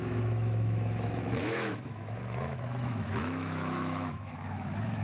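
Incinerator monster truck's supercharged V8 engine revving hard under throttle. It dips and climbs about one and a half seconds in, then surges to a higher pitch for about a second before dropping back.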